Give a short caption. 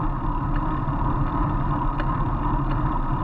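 Steady wind and road noise from a road bicycle riding at speed, with air rushing over the handlebar-mounted action camera's microphone.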